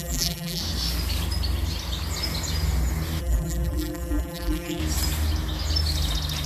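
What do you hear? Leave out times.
Outdoor ambience with a steady low rumble and faint bird chirps.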